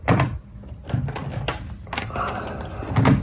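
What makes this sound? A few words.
card slab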